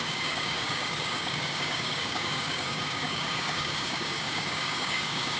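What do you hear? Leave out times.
Vertical band saw running steadily and cutting through a rain tree log, with a high whine over the machine noise.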